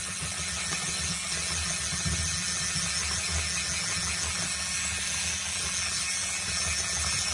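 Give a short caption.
Electric hand mixer beating flour into cake batter in a glass bowl.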